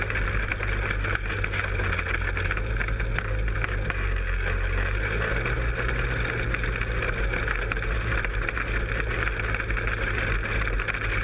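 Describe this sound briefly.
Manco Helix 150 go-kart engine running under way.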